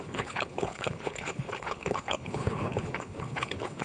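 A person chewing a bite of fried Korean fishcake roll with whole shrimp, close to the microphone: a quick, irregular run of soft wet mouth clicks and smacks, several a second.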